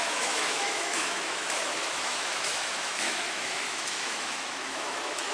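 Water splashing from a swimmer's breaststroke strokes in an indoor pool, a steady rushing noise with small splashes every second or so.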